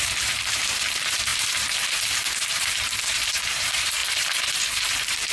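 Potatoes, peppers and chorizo sizzling in a thin film of olive oil in a nonstick frying pan on low heat: a steady soft hiss with many small crackling pops.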